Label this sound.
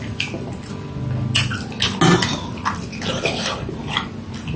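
spoon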